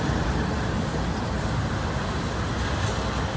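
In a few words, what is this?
freight train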